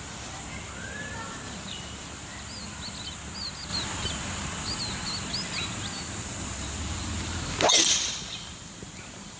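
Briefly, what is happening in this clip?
A golf driver striking a teed ball.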